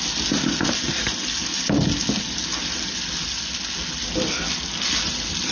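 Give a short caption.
Spaghetti frying and sizzling in coconut oil in a pan, stirred, with a few light knocks of the utensil against the pan.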